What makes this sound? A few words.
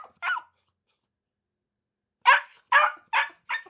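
dog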